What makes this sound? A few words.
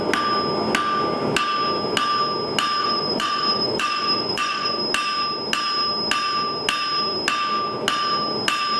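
hammer on anvil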